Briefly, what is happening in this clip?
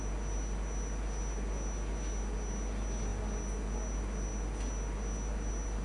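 Steady room tone in a quiet lecture room: a low hum with a thin, steady high-pitched whine over it, and a few faint, isolated clicks spread through.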